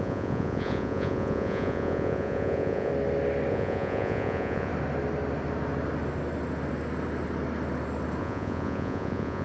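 Peterbilt semi truck's diesel engine idling steadily, with a few faint clicks about a half to one and a half seconds in.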